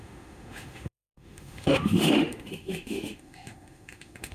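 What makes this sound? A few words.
wok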